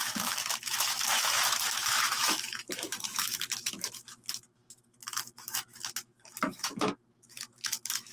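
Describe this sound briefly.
Plastic snack packets crinkling and rustling as they are handled.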